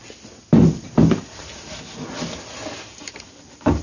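Handling sounds from a metal DVR case being set down on a wooden table and its front panel closed: two sharp knocks about a second in, a soft scraping, then a lighter knock near the end.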